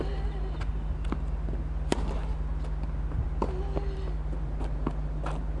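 Tennis rally: racket strikes and ball bounces sound as sharp pops about every second or so, the loudest a little over one and a half seconds in, over a steady low hum.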